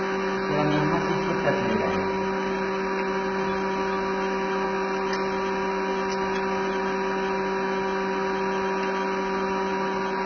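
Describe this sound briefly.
Surface grinder running with its grinding wheel spinning: a steady electric motor hum with a few even tones, unchanging throughout.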